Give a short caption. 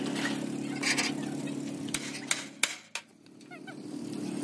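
Workshop machinery: a steady engine or motor hum with scattered clicks and knocks.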